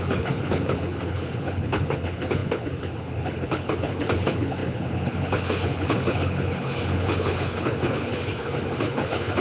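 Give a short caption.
Diesel train running by: a steady engine drone.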